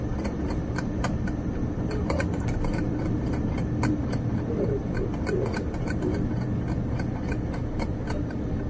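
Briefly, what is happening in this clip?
A hamster drinking from a water bottle's metal sipper tube, its licks making a string of faint, quick ticks.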